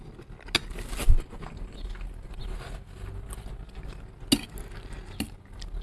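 Instant noodles being eaten close to the microphone: chewing, with scattered sharp clicks of a metal fork against a ceramic plate and a low thump about a second in.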